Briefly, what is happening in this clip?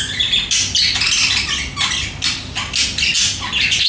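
Budgerigars chattering: a continuous run of quick, high chirps and warbling notes.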